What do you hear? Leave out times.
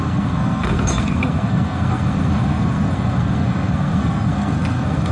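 Steady hum of a laminar flow hood's blower, with glass test tubes clinking as they are lifted out of a pressure cooker.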